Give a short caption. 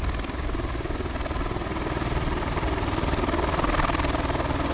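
Bell Boeing CV-22B Osprey tiltrotor running on the ground, nacelles upright and both proprotors turning. Its two Rolls-Royce AE 1107C turboshaft engines give a steady whine over a low rotor drone.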